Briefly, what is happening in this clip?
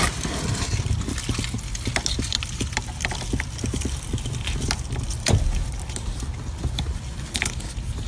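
Phillips screwdriver backing a small screw out of the ignition lock housing: scattered light metallic clicks and scrapes.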